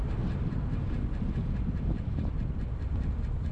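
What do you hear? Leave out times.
Loud, steady wind buffeting the microphone of a camera riding on a speed e-bike at speed, mixed with a continuous deep rumble of the tyres over the road surface.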